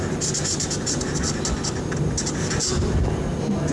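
Felt-tip marker writing on paper: a faint run of short scratchy strokes as a word is written out.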